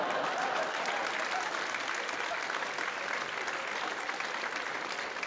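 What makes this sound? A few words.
audience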